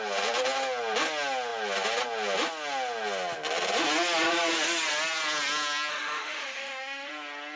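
Small drag-racing trike engine revving in quick blips, about one a second, as the rear slick smokes in a burnout, then held at high revs as the trike launches and pulls away, the note steadying and fading.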